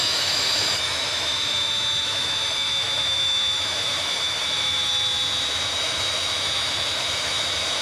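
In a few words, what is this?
jet engine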